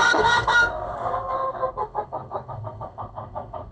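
A hen on a person's lap calling: a loud drawn-out squawk that breaks off about a second in, then a run of soft quick clucks, about five a second.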